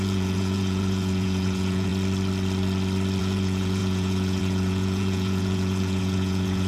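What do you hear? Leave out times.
Lamborghini Murciélago V12 idling steadily at its exhaust tips, holding an even, unchanging pitch with no revving.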